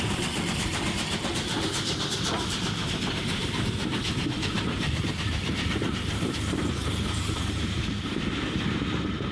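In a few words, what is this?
steam train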